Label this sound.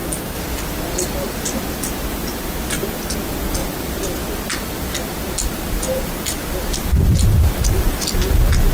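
ticking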